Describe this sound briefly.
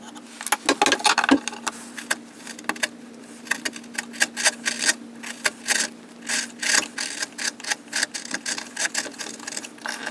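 Hand chisel paring a birch saw handle: many short scraping, clicking cuts as shavings come off.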